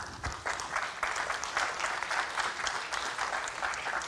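Audience applauding: a few claps swell into steady applause within the first second, then begin to thin out near the end.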